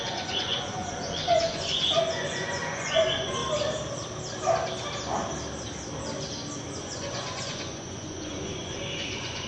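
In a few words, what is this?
birds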